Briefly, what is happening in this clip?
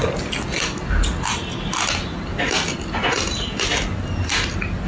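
Close-up crunching of frozen passion fruit ice being bitten and chewed.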